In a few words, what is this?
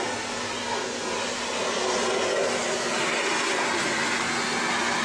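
excavator engine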